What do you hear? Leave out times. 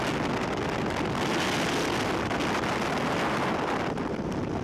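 Loud, steady rush of freefall wind buffeting the microphone of a skydiving camera.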